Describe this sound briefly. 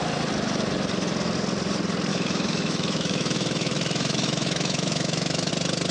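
Go-kart engine running continuously on track.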